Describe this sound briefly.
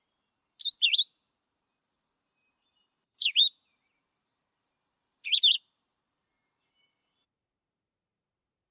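A vireo singing.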